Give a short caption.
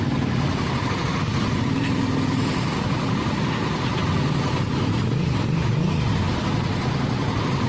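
Motorcycle engines running at low speed in a slow-moving line.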